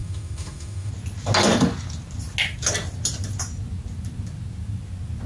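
Pliers clipping and stripping lamp wire: one louder, short scraping snip about a second in, then a few sharp clicks over the next two seconds.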